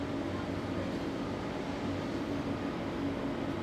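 Diesel engines of Caterpillar 330D L excavators running steadily under hydraulic load while one digs with its bucket: a constant low engine drone with no hammer blows.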